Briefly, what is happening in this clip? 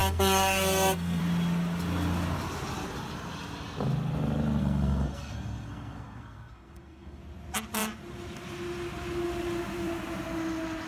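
Dual air horns on passing Kenworth dump trucks sounding short double blasts.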